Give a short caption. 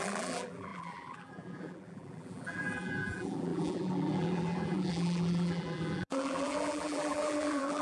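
Ford Mustangs doing donuts: the engine revs up and down in waves while the tyres squeal and skid on the pavement.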